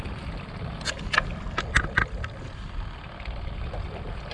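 Low, steady rumble of wind and water around a fishing boat on open lake water. A quick run of four or five sharp clicks comes between about one and two and a half seconds in.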